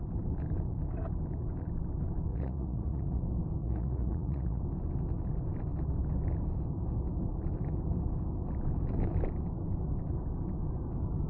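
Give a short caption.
Car driving slowly, heard from inside the cabin: a steady low rumble of engine and tyres on the road, with scattered clicks and rattles.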